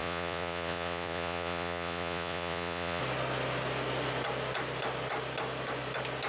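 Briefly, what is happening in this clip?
Overhead welding done as stitch welding.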